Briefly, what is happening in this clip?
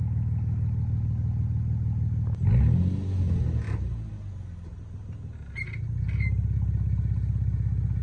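A car engine idling steadily.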